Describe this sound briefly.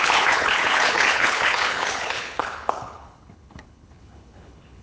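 A few footsteps on the wooden stage.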